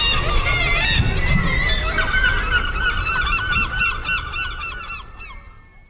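A flock of birds calling, many short overlapping calls over a low rumble, fading out to silence near the end.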